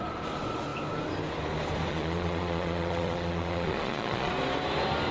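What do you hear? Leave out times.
Volvo B10L bus's rear-mounted Volvo DH10A 9.6-litre six-cylinder turbo diesel, heard from inside the cabin, pulling steadily under way.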